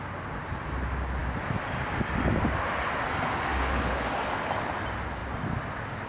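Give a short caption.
Road traffic.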